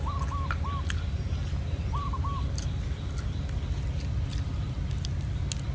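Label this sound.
bird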